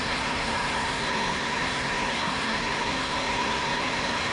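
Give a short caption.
Electric heat gun running steadily, its fan blowing hot air to shrink heat-shrink tubing onto a cable splice.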